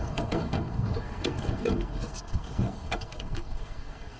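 Irregular light metallic clicks and taps as the handbrake cable and its fitting on a new rear brake caliper are handled and settled into place.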